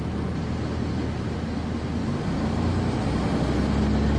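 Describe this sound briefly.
Cummins ISC diesel engine of a 1999 NovaBus RTS transit bus running, heard from inside the bus.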